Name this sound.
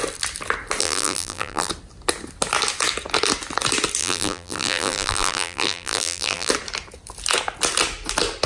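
plastic bag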